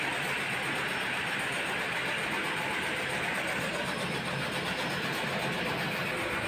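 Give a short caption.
Bottling-line machinery and bottle conveyors running, a steady, loud mechanical din without pauses.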